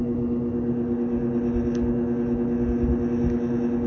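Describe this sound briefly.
Arvin model 7414 box fan switched on at high speed: a steady electric motor hum with the rush of the blades.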